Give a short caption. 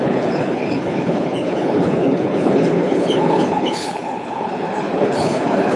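Freight train of covered wagons rolling past close by: a steady rumble of steel wheels on the rails with clickety-clack over the rail joints.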